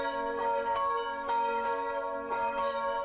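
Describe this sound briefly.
Several church bells ringing together in a continuous peal.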